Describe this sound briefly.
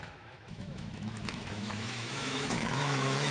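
Rally cars' engines accelerating hard past one after another.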